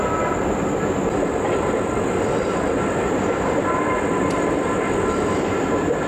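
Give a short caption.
Passenger train rolling steadily past, its coaches running on the rails in an even rumble, with faint steady high tones over it.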